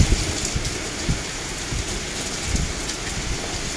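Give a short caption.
Hurricane rain pouring down with gusting wind.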